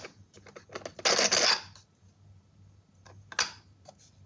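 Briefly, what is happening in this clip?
Hard 3D-printed plastic engine parts clicking and clacking as they are handled and fitted together.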